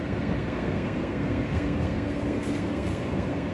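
Inside an R160A subway car in motion: steady running rumble of the train on the rails, with a steady hum underneath.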